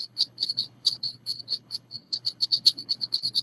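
A strip of sandpaper wrapped around a fingertip, gently sanding a small papier-mâché figure: quick, short scratching strokes, about seven a second, starting after a brief pause.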